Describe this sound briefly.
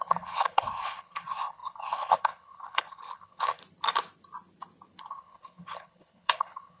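Handheld shower head being unscrewed by hand from its hose's knurled metal nut: a faint, irregular run of crunching, scraping clicks from the threaded fittings.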